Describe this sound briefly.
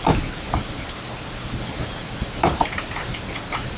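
Computer keyboard keys and mouse buttons clicking now and then, a handful of separate presses while shortcuts are typed and vertices selected in a 3D modelling program.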